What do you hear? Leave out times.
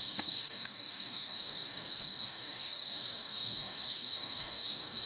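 Cicada buzzing: a loud, continuous high-pitched drone that holds steady without a break.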